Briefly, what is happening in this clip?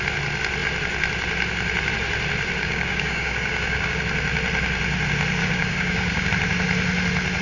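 Helicopter carrying a slung load, heard from the load beneath it.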